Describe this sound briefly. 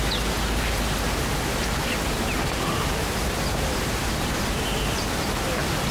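Outdoor bush ambience.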